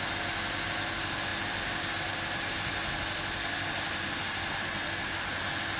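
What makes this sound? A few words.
vehicle engine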